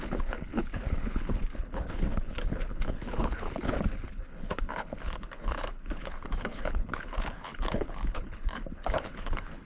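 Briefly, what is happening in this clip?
A mountain bike ridden over a rough, rocky trail covered in dry leaves: tyres crunching through the leaves and over rock, with the bike rattling and knocking over the bumps.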